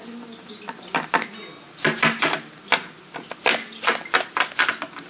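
Irregular light clicks and taps of small plastic Littlest Pet Shop figurines being moved and knocked on a hard floor, with the loudest cluster of taps about one and a half seconds in.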